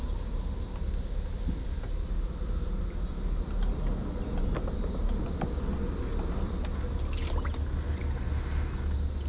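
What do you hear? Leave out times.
Steady chirring of insects over a low, even rumble.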